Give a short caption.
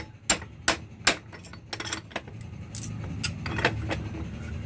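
Metal-on-metal knocks and clinks as a CV joint is struck and worked onto an axle shaft.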